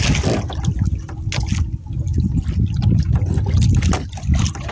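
Water lapping and trickling against the hull of a small fishing boat, with a few light clicks scattered through.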